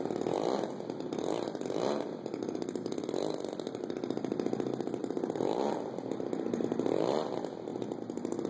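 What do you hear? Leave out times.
MLD 35 single-cylinder two-stroke gasoline engine of a radio-controlled model plane running during its break-in, with the throttle opened and closed several times as the plane taxis.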